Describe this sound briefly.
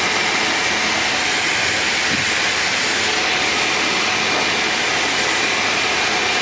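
Tecnam P92 Eaglet's engine and propeller running steadily in level cruise, heard inside the cabin as a constant drone with a faint steady hum over it.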